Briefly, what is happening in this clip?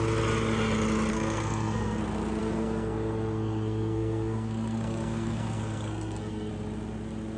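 An Exmark stand-on zero-turn mower's engine runs steadily with its deck blades cutting grass.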